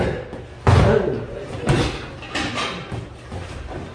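Boxing gloves landing on gloves and headgear in close-range sparring: a quick series of four or five sharp thuds, the loudest about a second in.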